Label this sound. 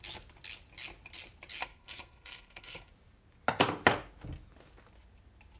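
ratchet wrench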